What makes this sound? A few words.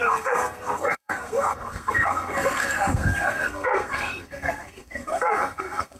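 dog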